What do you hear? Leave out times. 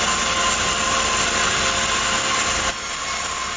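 Sawmill band saw running and ripping wooden boards lengthwise into planks, the cutting hiss swelling and easing again and again as one board after another is fed through the blade.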